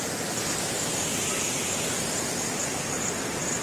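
Steady rush of fast-flowing water pouring from a dam's spillway and over a rocky riverbed, heard as an even, unbroken noise.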